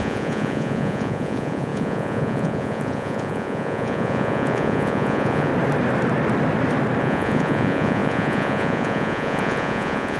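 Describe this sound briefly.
A fast mechanical clicking rattle over a low hum.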